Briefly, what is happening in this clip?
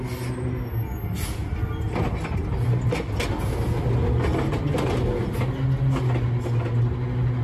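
Peterbilt 520 side-loader garbage truck's engine running steadily, with scattered sharp metallic clanks and knocks as it works the street.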